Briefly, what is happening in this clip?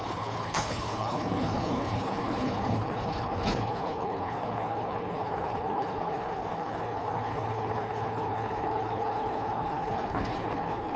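Inside a Kintetsu 1000 series electric train: the steady hum of the train's equipment.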